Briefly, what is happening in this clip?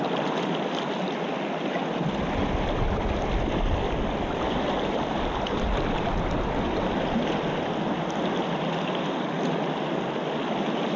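Shallow river riffle rushing steadily over rocks.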